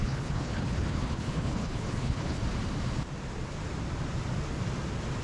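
Waterfall close by: water pouring from a mossy rock arch into a pool, a loud, dense, steady rushing that dips slightly in level a little past halfway.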